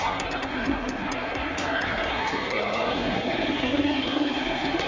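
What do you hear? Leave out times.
Traxxas Rustler 4x4 VXL RC truck accelerating.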